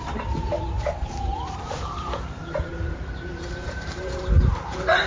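Chickens calling softly, with short low clucks over a long thin drawn-out call in the background. A louder call, a young rooster starting to crow, breaks in near the end.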